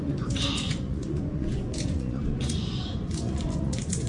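Small toy packaging being picked at and opened by hand: scattered light clicks and crinkles, with two brief rustles, about a second in and about three seconds in.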